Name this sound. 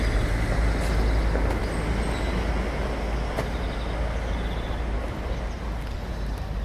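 church bell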